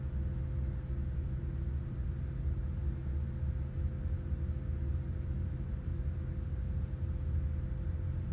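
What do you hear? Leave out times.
Steady low rumble and hum inside the cabin of a Boeing 787 airliner taxiing on the ground, its engines at low thrust, with a few constant droning tones over the rumble.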